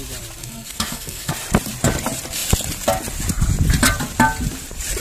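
Hands sorting a heap of live, wriggling eel-like fish in a metal tray: wet slithering and squelching, broken by irregular clicks and knocks against the metal.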